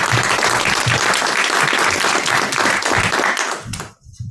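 Audience applauding: dense clapping from many hands that stops abruptly about four seconds in.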